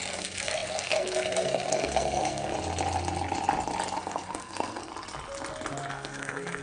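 Water poured in a steady stream into a glass teapot of loose green tea leaves, the pitch of the filling sound rising as the pot fills.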